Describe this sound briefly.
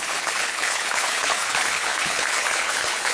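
An audience applauding.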